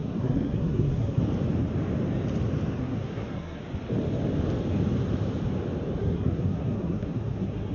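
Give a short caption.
Sea waves breaking and washing up a pebbly shore.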